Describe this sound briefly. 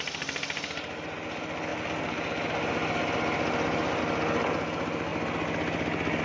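Homemade motor-driven circular saw bench running, its blade ripping a coconut-wood beam into boards with a harsh, steady cutting noise over the drone of the drive.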